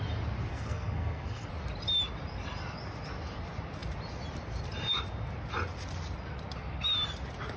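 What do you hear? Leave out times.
Dog whimpering.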